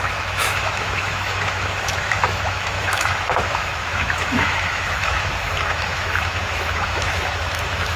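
Steady outdoor background hiss with faint eating sounds: small clicks of chopsticks against plastic takeout trays and noodles being picked up, with one sharper click about three and a half seconds in.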